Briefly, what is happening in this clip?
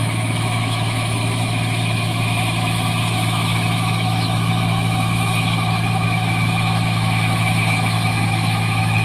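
New Holland 1545 tracked rice combine harvester running steadily as it harvests, a continuous engine drone with a strong low hum.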